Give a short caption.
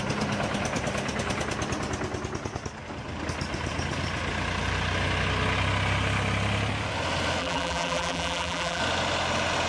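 Vintage vehicle engines running.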